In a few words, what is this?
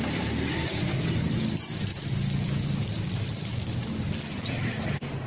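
frying egg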